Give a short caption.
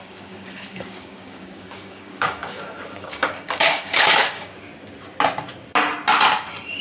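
Stainless steel kitchen utensils, pots and plates clattering and clinking as they are handled and set down on a countertop, in irregular knocks with a few brief metallic rings.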